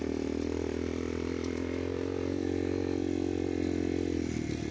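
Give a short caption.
Motorcycle engine running.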